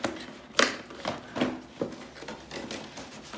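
Clear plastic packaging tray being pulled out of a cardboard box, crackling and snapping in a run of sharp clicks, about two a second, the loudest about half a second in.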